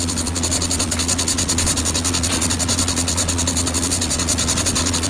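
Graphite pencil held on its side, shading on drawing paper in quick back-and-forth strokes, about eight a second: a faint, rapid scratching that stops shortly before the end.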